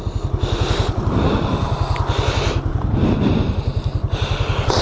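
Can-Am Outlander ATV's single-cylinder engine idling with an even low putter of about a dozen pulses a second. Irregular rustling and scraping sounds play over it.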